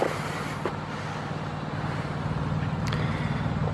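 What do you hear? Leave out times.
A steady low motor hum that slowly grows louder.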